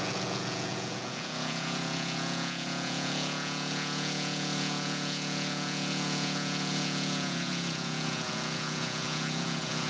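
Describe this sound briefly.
Moki 250cc five-cylinder radial four-stroke petrol engine of a quarter-scale P-47 model running on the ground at a steady speed.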